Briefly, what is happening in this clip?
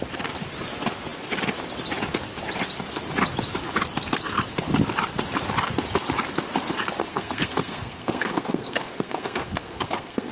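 Hoofbeats of a Holsteiner gelding cantering on sand arena footing: a continuous run of short, dull hoof strikes.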